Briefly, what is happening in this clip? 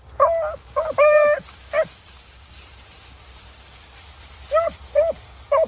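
Rabbit hounds baying on a track in short, repeated barks.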